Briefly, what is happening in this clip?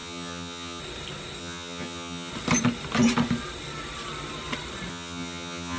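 Kitchen tap running steadily into a stainless steel sink during hand dishwashing.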